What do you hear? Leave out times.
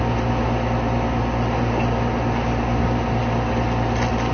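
Steady mechanical hum of a running room appliance such as an electric fan or air conditioner, with a few faint clicks and rustles of small items being handled.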